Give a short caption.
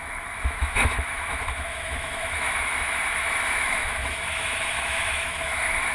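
Wind and tyre noise from a bicycle ridden on pavement, picked up by a handlebar-mounted GoPro, with a steady rush and low rumble. Several sharp thumps come as the bike rolls over bumps.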